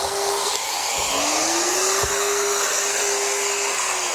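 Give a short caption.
Plunge router with a 1/4 inch straight bit running at full speed, a steady high whine and hiss as it plunges shelf-pin holes through a hardboard guide.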